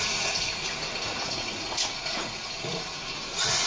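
Olive oil sizzling steadily in a hot aluminum pot on an insulated solar electric cooker, with a light click about one and a half seconds in. The sizzle grows louder near the end as chicken drumsticks are laid into the hot oil.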